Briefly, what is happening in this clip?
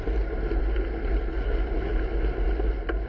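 Wind buffeting a bike-mounted action camera's microphone while riding, mixed with road and traffic noise.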